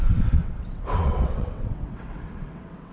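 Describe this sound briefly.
A climber's hard breathing from the effort of a sustained crack climb.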